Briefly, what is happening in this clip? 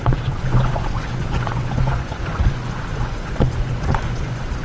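Sea water splashing and sloshing around a camera held at the surface during front-crawl swimming.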